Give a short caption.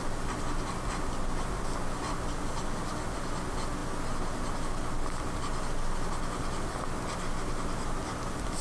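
Lamy Safari fountain pen with a broad (B) steel nib writing on paper: the nib scratching steadily across the page as words are written, with an occasional faint tick.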